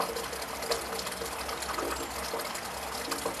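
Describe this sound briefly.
Steady rain falling on a tiled roof, a dense even patter with many small drop ticks.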